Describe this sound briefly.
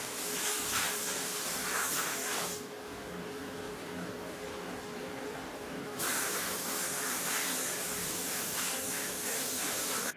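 Compressed air hissing in two long blasts inside a glove-box blast cabinet, blowing loose powder off a 3D-printed plastic part, over a steady machine hum.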